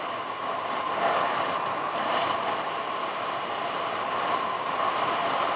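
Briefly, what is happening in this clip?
Steady road noise of a car driving: an even hiss of tyres on pavement with no distinct engine note.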